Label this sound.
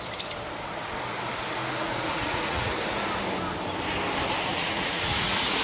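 wind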